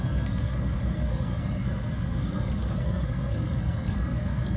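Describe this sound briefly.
Steady jet airliner cabin noise in flight: an even, low rumble of engines and rushing air, with a few faint steady tones above it.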